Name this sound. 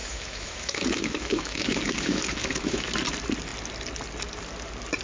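rooster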